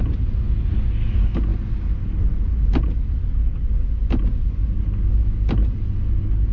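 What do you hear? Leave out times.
Cabin sound of a 2005 Subaru Forester X driving on snow tyres: steady engine and tyre rumble.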